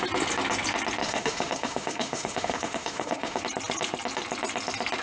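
Stovetop moonshine pot still running: a rapid, even run of ticks or pops, about eight a second, the noise it makes when running properly.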